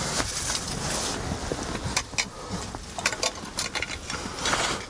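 Rustling handling noise with several sharp clicks, from an ice angler working a short winter rod and line over the hole while playing a hooked fish.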